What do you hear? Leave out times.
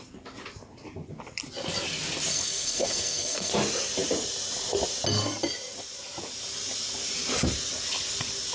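A metal spoon clinking against a glass cereal bowl a few times.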